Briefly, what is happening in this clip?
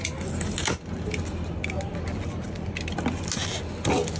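Utility knife cutting through a corrugated cardboard shipping box and its packing tape, with irregular sharp cracks and scrapes as the blade snags and the cardboard flaps are pulled and bent.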